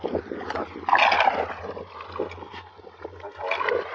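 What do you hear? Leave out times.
Water splashing in several bursts as a hooked fish is played on a long fishing pole, over a steady wind rumble on the microphone.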